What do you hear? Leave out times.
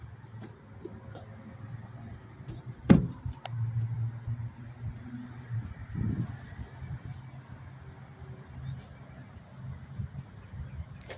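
A pickup truck's engine idling with a steady low hum.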